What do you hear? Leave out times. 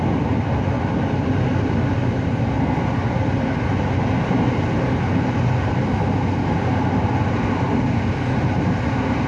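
SRT Red Line electric commuter train running at speed, heard from inside the carriage: a steady running noise with a low hum.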